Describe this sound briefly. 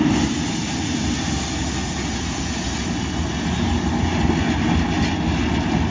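GE U20C diesel-electric locomotive's 12-cylinder engine running loud and steady as the locomotive moves past at slow speed.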